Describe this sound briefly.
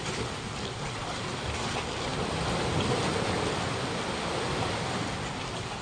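Small harbour waves lapping and washing against a concrete slipway edge: a steady rush of water noise that swells and eases a few times.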